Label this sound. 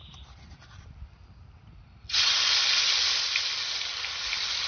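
mortar and pestle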